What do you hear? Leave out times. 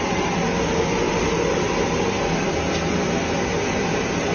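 A steady rushing noise from gas stove burners under large aluminium cooking pots, with scattered clinks of metal spoons against the pots.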